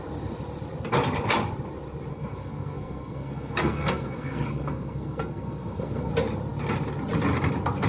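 Sumitomo crawler excavator's diesel engine running steadily under work, with a few short knocks and clanks as the bucket works the soil, more of them near the end.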